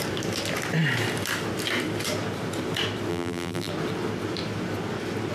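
Thin disposable plastic glove being pulled onto a hand: a scatter of sharp crinkles and snaps spread over several seconds.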